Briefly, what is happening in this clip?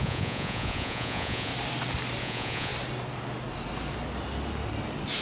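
Open-air ambience: a rushing hiss with a low rumble underneath.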